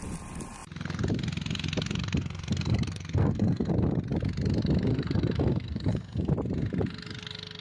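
Wind buffeting a phone's microphone in uneven low rumbling gusts.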